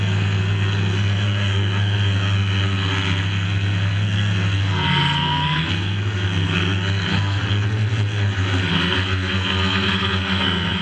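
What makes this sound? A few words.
drone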